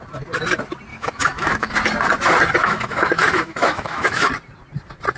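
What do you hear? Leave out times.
Cement plaster being thrown and trowelled onto a brick wall: scattered slaps, knocks and scrapes, with indistinct voices in the background.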